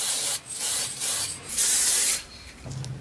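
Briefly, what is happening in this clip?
Spray paint hissing out in many short bursts with brief gaps, a few of them held longer, as hand drill parts hanging on wire hooks are coated.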